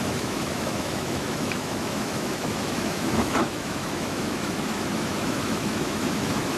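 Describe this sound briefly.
Steady rush of a small waterfall pouring through a narrow rock chute.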